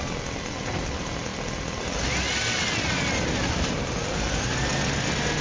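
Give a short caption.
Engine running steadily.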